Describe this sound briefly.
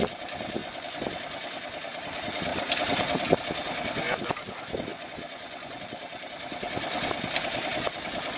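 Fishing reel being wound in with a steady whirring, with scattered small clicks and knocks.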